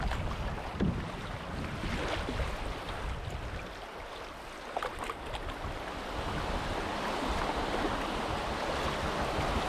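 River water rushing around a moving canoe, with wind buffeting the microphone and a couple of light knocks. The rushing grows louder toward the end.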